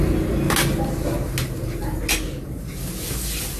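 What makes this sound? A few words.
clicks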